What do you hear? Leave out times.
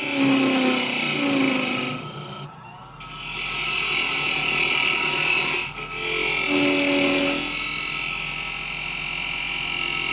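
Parting tool cutting into a spinning wooden blank on a wood lathe: a scraping cut with a pitched ring, in several passes with short breaks.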